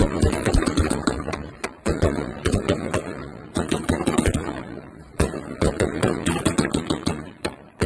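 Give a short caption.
Wolff Furious consumer firework battery firing: rapid volleys of shots and bursting reports with crackling, coming in waves with brief pauses between them.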